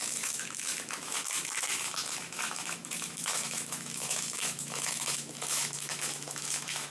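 Trading-card structure deck box and the plastic wrapping around its cards crinkling and rustling in the hands as they are worked open carefully: a steady run of light, irregular crackles.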